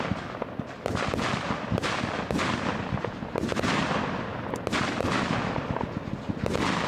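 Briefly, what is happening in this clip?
Fireworks display.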